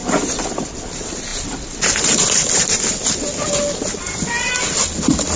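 A chicken clucking in a quick short run of notes, amid scattered light clicks and a brief burst of rustling.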